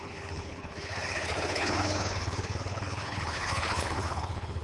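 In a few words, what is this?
engine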